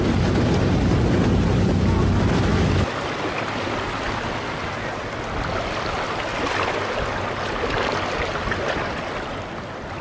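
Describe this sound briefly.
Waves and surf washing, with wind buffeting the microphone.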